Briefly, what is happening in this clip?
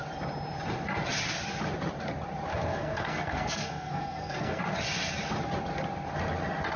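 Battery shrink-sleeve wrapping machine running.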